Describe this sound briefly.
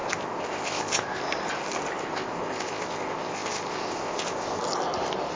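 Eating by hand: fingers mixing and scooping biryani rice on banana leaves, with chewing, and scattered small clicks and rustles over a steady background hiss.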